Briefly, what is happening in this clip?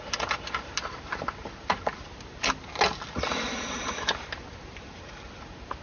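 Gloved hands working a wooden snap trap on a gravel floor: sharp clicks and rattles from the trap's metal parts and knocks of its wooden base.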